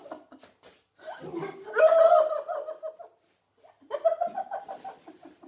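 Young women laughing in three spells, loudest about two seconds in, with the last a quick run of short ha-ha pulses.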